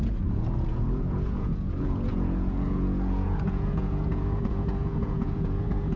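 Chevy pickup truck's engine revving up over the first second, then held under steady throttle, with scattered clattering knocks throughout.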